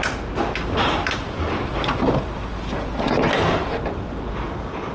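Plastic front grille of a Mercedes-Benz W211 being pulled free of the hood by hand: a run of plastic clicks and knocks, with a longer, louder scrape about three and a half seconds in.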